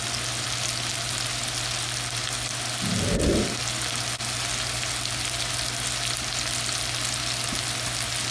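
Beef spleen fry with onions and green capsicum sizzling in hot oil in a pan: a steady hiss with scattered small crackles. A single low thud about three seconds in.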